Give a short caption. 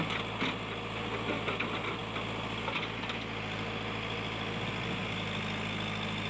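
JCB backhoe loader's diesel engine running steadily as the backhoe works.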